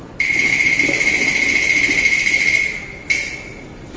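Cantonese opera percussion: a metal cymbal crash that rings on for about two and a half seconds and then dies away, followed by a second, shorter crash near the end.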